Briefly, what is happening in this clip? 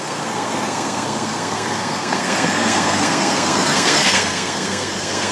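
Road traffic going by: a light flatbed truck passes.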